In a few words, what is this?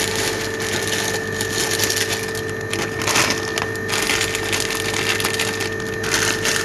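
plastic packet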